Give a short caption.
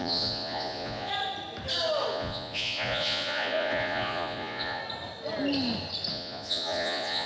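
Basketball game in a gym: a ball bouncing on the hardwood court and sneakers squeaking, among shouting voices and crowd chatter, all echoing in the large hall.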